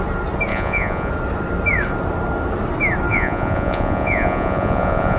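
Audible pedestrian-crossing signal giving bird-like "piyo" chirps: a short falling chirp about every second, pairs and singles alternating, over steady street noise and a faint steady tone.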